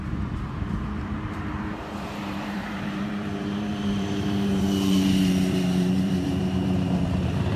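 A car driving past on a road, its engine hum and tyre noise swelling over several seconds and loudest past the middle.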